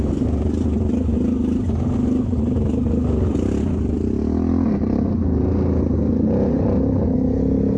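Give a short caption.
ATV engine running under way, its pitch rising and falling with the throttle.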